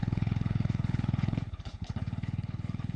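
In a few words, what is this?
engine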